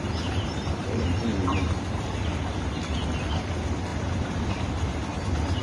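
A flock of flamingos calling: short, scattered honking and clucking calls over a steady low hum.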